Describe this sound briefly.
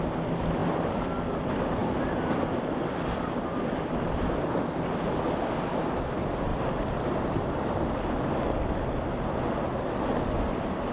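Rough surf surging and breaking.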